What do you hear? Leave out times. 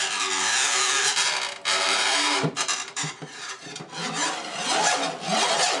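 Drumhead rubbed and scraped as free-improvised percussion.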